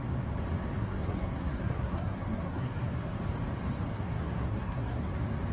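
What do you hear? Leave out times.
Steady rush of airflow and engine noise inside an airliner's flight deck during the descent.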